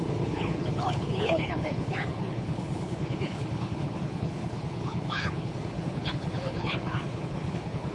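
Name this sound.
traffic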